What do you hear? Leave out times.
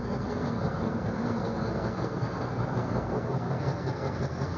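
Pulling tractor's engine running loud and steady under load.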